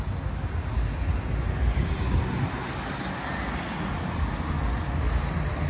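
City street traffic noise: cars going by on the road, a steady rumble with one car passing more loudly about one and a half to three and a half seconds in.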